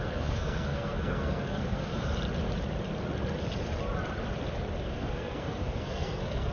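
Shallow creek running steadily over stones, with a low wind rumble on the microphone.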